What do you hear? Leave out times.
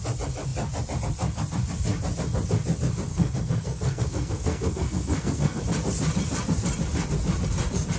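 Steam locomotive working at speed, heard from the carriages it is hauling: a quick, even run of exhaust beats over a deep running rumble and a steady hiss.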